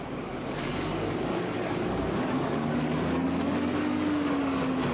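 Engine of a double-decker bus pulling past close alongside, building up from about a second in, its pitch rising a little and then easing off, over steady street traffic noise.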